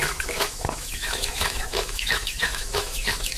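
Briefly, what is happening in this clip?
Close-miked chewing of matcha-powdered shaved ice: a rapid, irregular run of crisp crunches as the ice is bitten and ground between the teeth.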